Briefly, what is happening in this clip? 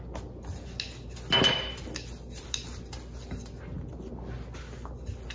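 Thin wooden rolling pin rolling out dough on a silicone baking mat: scattered soft taps and knocks.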